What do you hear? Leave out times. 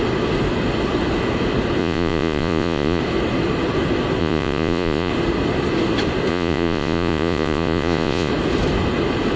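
Steady low rumble inside the cabin of a Boeing 747-400 on the ground before take-off, its four engines running at low thrust.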